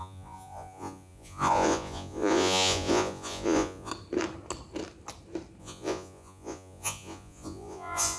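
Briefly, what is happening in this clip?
Close-up crunching bites and chewing of dry white chalky clay.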